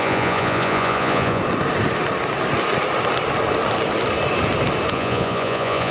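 Boeing 737-700's CFM56 jet engines running at taxi power, a steady whine over a broad rumble.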